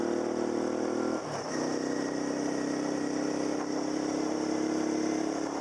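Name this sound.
motorcycle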